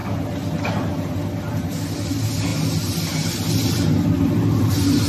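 Toilet paper converting line running: a steady, dense mechanical drone from the log accumulator conveyor and log saw machinery.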